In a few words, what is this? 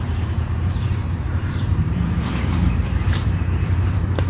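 breathing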